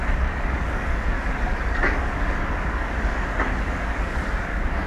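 Steady wind rumbling on the microphone over the rush of the open sea, with two faint knocks a second and a half apart near the middle.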